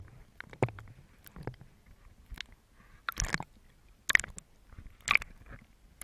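Water sloshing and splashing around a camera held at the waterline, going under and back up, in irregular sharp splashes about once a second.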